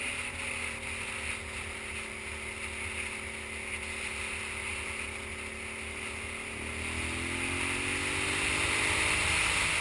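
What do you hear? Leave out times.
Sport motorcycle engine running under way.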